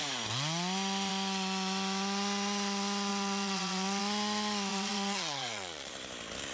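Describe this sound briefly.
Stihl chainsaw at full throttle cutting into a walnut trunk.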